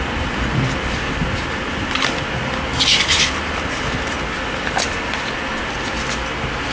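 Paper inserts and cards being handled and slid out of a cardboard LG G5 phone box: a few light taps and one louder, short paper rustle about two and a half seconds in, over steady background room noise.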